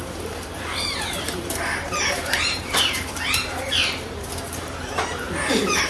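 Several dogs whining and yipping in short, high cries that rise and fall, again and again, begging as food is handed out. A steady low hum runs underneath.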